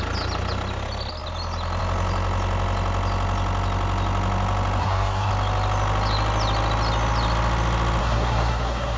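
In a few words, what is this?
tractor engine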